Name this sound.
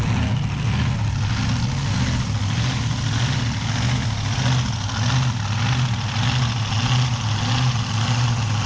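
vehicle engine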